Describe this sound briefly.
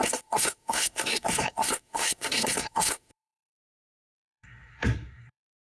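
Plastic LEGO Technic pins and connectors clicking as they are pushed together and onto a black Technic axle.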